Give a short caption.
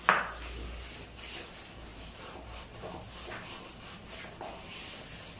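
A cloth buffing gold gilding wax on a gilded wall sconce: faint, ongoing rubbing.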